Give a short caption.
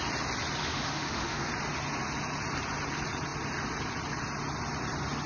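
Ready-mix concrete truck's diesel engine running steadily at a pour, with the rushing hiss of wet concrete sliding down the chute into the form.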